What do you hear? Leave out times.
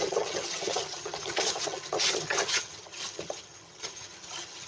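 Footsteps and a small wheeled hand cart loaded with flower pots rattling as it is pulled over paving.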